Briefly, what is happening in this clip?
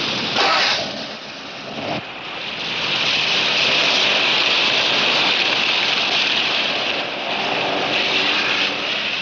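Cars driving by: a steady mix of engine and road noise.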